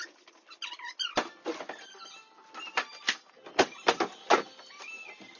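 A string of sharp knocks and short squeaks from a large plasterboard sheet being handled and stood against timber wall framing.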